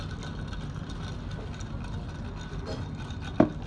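Steady low hum of restaurant room noise with faint clatter, broken by a single sharp knock about three and a half seconds in.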